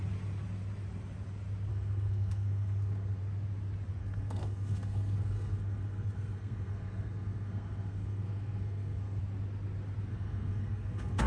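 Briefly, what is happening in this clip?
Two Biemmedue diesel-fired space heaters running, a steady low hum with the rush of their blowers pushing hot air through flexible ducting.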